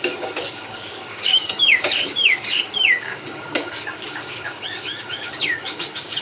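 Small birds chirping: a run of four sharp, falling chirps in the middle, then quicker curled calls near the end. Under them come a few light clinks of a metal mesh skimmer against the metal cooking pot as it scoops whole spices out of the syrup.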